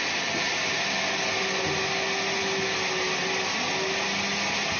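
Sawmill machinery running steadily with an even, high hiss while a log is set on the carriage, before a cut begins.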